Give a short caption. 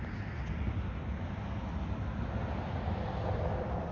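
A passing vehicle heard outdoors.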